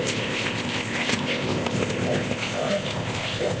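Hazelnut branches and leaves rustling and crackling as pickers work through them by hand, over a steady low hum; women's voices talk from about two seconds in.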